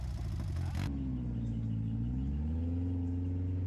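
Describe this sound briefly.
Dune buggy engine revving, its pitch climbing under a rushing noise as the buggy churns through mud.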